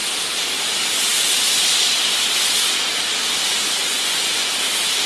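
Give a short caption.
BR Standard tank steam locomotive standing with its safety valves blowing off: a steady, unbroken hiss of steam.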